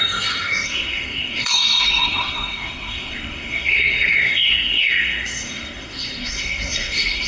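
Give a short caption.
Birds chirping and singing in clusters of rapid repeated notes, on and off throughout.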